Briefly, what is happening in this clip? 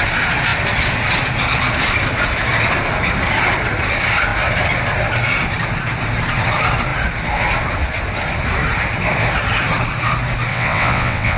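Double-stack container well cars of a CSX freight train rolling past: a steady noise of steel wheels on the rails with a low hum and occasional clicks.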